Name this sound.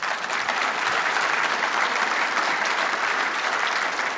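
applause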